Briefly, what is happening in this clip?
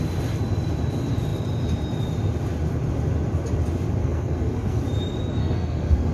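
Daegu Metro Line 1 train car heard from inside, running with a steady low rumble of wheels on rail as it approaches a station.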